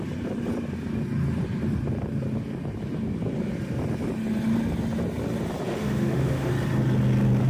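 Lifted off-road trucks' engines running hard and revving as they drive circles through deep mud, getting louder toward the end as the pickup comes close.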